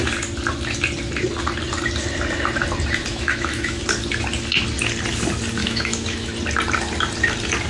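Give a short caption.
Newborn kitten mewing.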